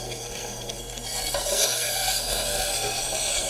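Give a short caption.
Tormek-type wet grinder's motor humming while the steel edge of a radius-edge skew chisel grinds against the wet stone with a scraping hiss.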